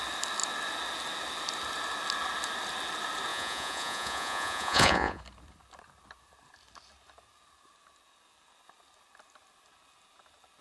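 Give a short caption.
Underwater sound: a steady hum with a few held tones.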